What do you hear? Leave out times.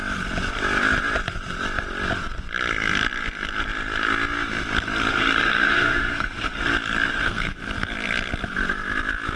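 Yamaha four-stroke dirt bike engine heard from on board while riding a dirt trail, revving up and easing off again and again as the throttle is worked, its pitch rising and falling.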